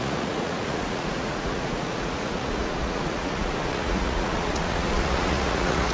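Ocean surf breaking at the foot of the sea cliffs, heard from above as a steady rushing noise, with a low rumble that grows stronger about two seconds in.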